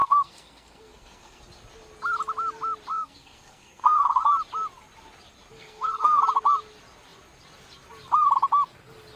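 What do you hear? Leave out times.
Zebra dove (perkutut) singing loudly.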